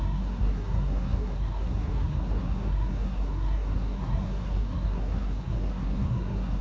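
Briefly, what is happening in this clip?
Steady low rumble of a semi truck driving down the highway, engine drone and road noise heard from inside the cab.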